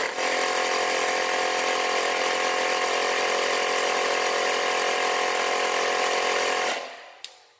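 Built-in 120 PSI air compressor of a Stanley FatMax 700 A jump starter running steadily while inflating a car tire, then switched off about six and a half seconds in and dying away over about a second.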